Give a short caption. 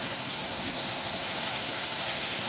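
Engine-driven circular sawmill running and its blade ripping a gempol log into boards, over the steady drone of the engine. A higher hiss from the cut swells and fades several times.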